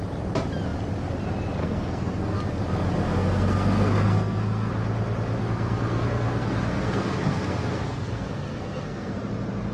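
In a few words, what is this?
engine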